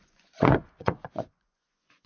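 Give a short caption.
Loose wooden planks knocking and clattering as they are handled and set down on other boards: a series of separate hard thumps spread through, with quieter scraping of wood on wood between them.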